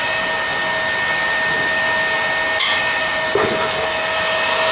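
Small cooling fan of a Fostex D1624 hard-disk recorder running with a steady whine, handled over felt pads on the metal hard-drive housing. There is a click about two and a half seconds in, and near the end the hum grows a little louder with an added tone as the fan rests on the housing. The housing resonates with the fan's vibration, which is the cause of the unit's fan noise.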